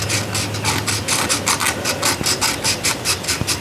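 Fine 220-grit sandpaper rubbed quickly back and forth between the contacts of a small engine's ignition breaker points, a soft rhythmic scratching of about four strokes a second. The rubbing scours off rust and pitting that keep the points from working.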